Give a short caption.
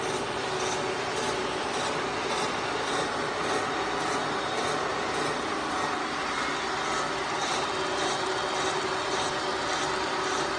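Brown & Sharpe 3A horizontal mill running a 4-inch helical slab milling cutter at about 100 RPM under power table feed: a steady rasping as the cutter shears a roughing cut off a block of Tyvar 88 plastic.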